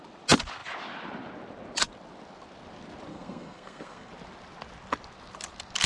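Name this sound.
shotgun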